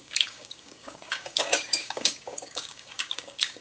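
Chopsticks clicking and scraping against a baked mussel shell, a string of small, irregular clicks, with some chewing.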